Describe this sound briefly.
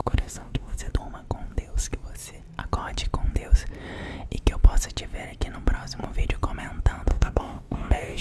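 Dry mouth sounds made right against the microphone: a quick run of lip and tongue clicks and pops, mixed with soft whispering.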